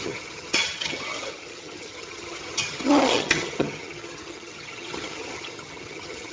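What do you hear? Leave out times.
Chicken pieces being stirred into a frying tomato-yogurt masala in a metal pot. A spoon scrapes and clinks against the pot several times over a steady sizzle.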